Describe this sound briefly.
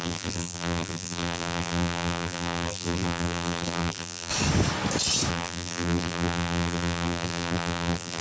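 Metal fork clinking and scraping irregularly against a steel plate while noodles are picked up and eaten, with close-up chewing.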